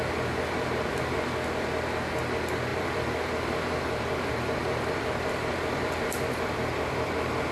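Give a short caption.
Electric nail drill (e-file) running at a steady speed while its fine bit cleans up the edge of a nail, a constant motor hum with a thin steady whine.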